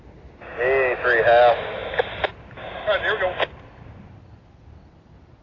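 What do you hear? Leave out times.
Railroad radio traffic on a scanner.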